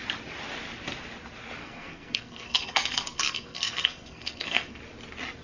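Tortilla chips crunching as they are bitten and chewed, a string of short crisp cracks that come thickest about two and a half to four and a half seconds in, with light clinks from bowls and forks.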